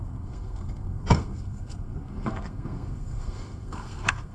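A few short clicks and knocks from the Hunter X2 irrigation controller's plastic housing as it is handled on the wall and its hinged front cover is swung open.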